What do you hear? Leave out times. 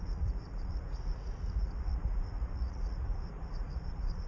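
Crickets chirping in a steady, rapid pulse, with irregular low rumbling thumps underneath.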